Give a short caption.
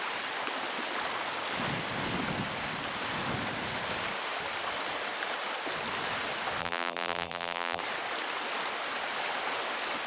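Turbulent floodwater rushing and churning with a steady, loud noise.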